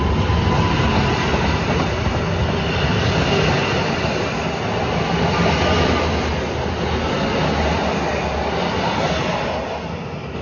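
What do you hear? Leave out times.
Koleje Mazowieckie electric multiple unit passing close by along the platform: wheels rumbling and clicking on the rails, with a traction-motor whine rising slowly in pitch as it gathers speed.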